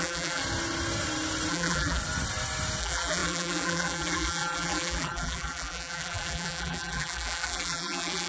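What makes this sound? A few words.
circular saw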